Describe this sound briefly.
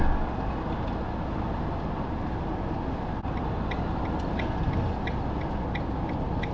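Steady road and engine noise inside a moving Hobby motorhome's cab. Now and then it knocks and rattles.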